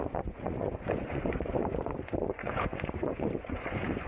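Wind buffeting the microphone of a fast-moving camera, with irregular knocks and crackles from riding over a rough dirt trail.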